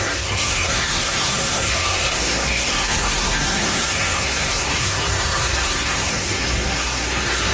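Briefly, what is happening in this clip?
Tesla coil arcing with a loud, steady electric buzz that shifts in pitch a few times.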